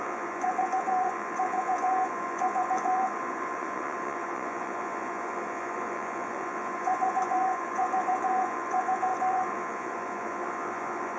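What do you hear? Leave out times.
Ten-Tec Eagle transceiver's CW sidetone.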